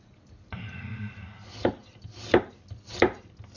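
Kitchen knife slicing through lotus root and knocking on the cutting board: four crisp cuts about two-thirds of a second apart, starting about one and a half seconds in.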